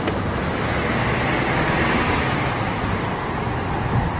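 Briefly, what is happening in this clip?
City street traffic noise.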